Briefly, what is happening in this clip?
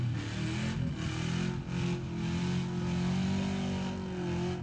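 Lifted 4x4 pickup truck on 44-inch mud tires running hard through deep mud, its engine held at high revs.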